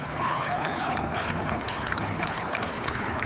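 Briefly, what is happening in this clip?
Spectators in outdoor stands talking and calling out over general crowd noise.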